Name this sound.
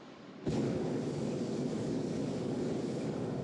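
balloon burner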